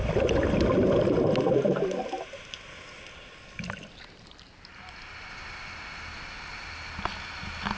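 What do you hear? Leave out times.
Scuba regulator exhalations heard underwater through the camera housing.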